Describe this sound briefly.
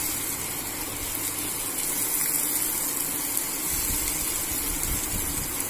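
Batter-coated rohu fish steaks shallow-frying in a little oil in a pan: a steady sizzle.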